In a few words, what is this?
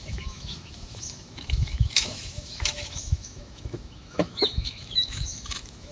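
bird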